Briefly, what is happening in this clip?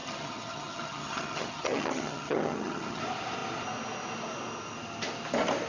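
Food-factory kitchen ambience.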